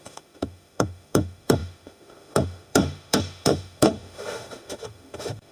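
Hammer driving small nails into thin wooden boards: about a dozen sharp taps, two or three a second, in two runs, with a couple of fainter taps near the end.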